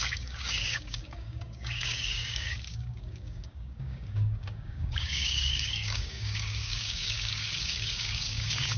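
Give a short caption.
Pressure-washer spray gun jetting water onto a car wheel and tyre, a loud steady hiss of spray.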